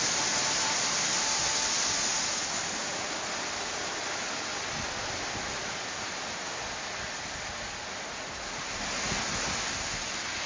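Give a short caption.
Rollover automatic car wash running, water spraying over the car in a steady hiss.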